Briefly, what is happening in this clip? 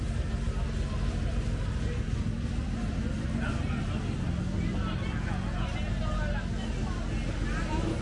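A vehicle engine running close by gives a steady, loud low rumble.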